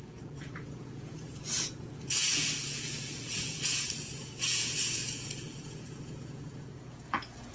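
Zucchini in a saucy stir-fry sizzling in a stainless steel frying pan, stirred with a wooden spoon, with two bursts of hiss about two and a half and four and a half seconds in. There is a single sharp tap near the end, over a steady low hum.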